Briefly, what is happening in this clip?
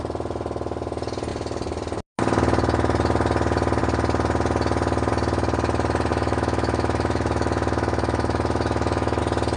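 Small motorboat engine running steadily while under way, heard from on board.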